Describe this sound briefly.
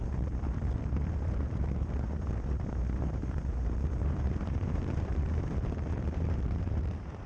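Wind rushing over the microphone of an action camera mounted low on a moving motorcycle, mixed with the bike's engine and tyre noise as a steady rumble.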